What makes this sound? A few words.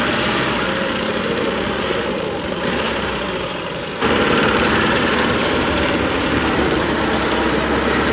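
car engine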